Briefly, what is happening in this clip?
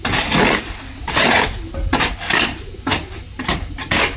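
A shovel scraping and slapping through wet cement mortar in a wooden mixing trough.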